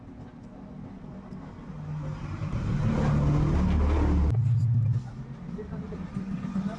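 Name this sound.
vehicle engine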